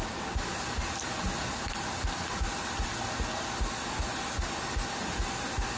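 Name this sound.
screen tapping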